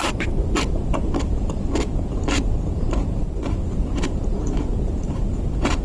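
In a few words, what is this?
chewing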